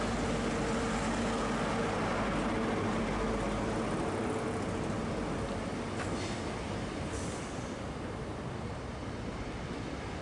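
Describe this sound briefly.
GWR InterCity 125 high-speed train moving along the platform: a steady rumble of coaches and wheels on the rails.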